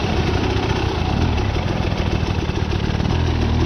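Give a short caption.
Enduro dirt bike engine revving unevenly at low speed, the throttle blipped on and off as the bike climbs over rocks in a creek bed.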